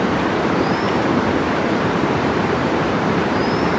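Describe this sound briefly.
Steady rush of river water.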